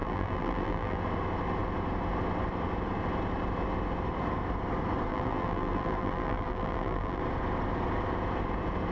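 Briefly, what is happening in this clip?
Schweizer 300CB helicopter's four-cylinder Lycoming piston engine and rotors running steadily under power as the helicopter lifts off and climbs, heard from inside the cockpit.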